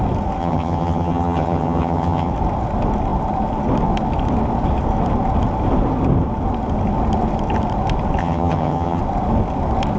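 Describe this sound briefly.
Steady wind and tyre noise of a bicycle ride on an asphalt cycle path, picked up by a bike-mounted camera, with scattered small clicks and rattles.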